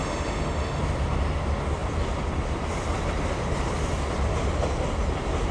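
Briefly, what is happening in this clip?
A CSX mixed freight train's tank cars rolling past: a steady rumble of steel wheels on rail.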